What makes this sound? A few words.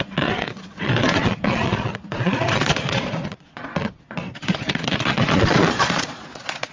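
breaking tree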